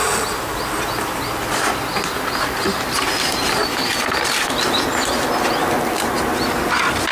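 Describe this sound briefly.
Large sheets of handmade Japanese paper being handled on a wooden board: soft rustling.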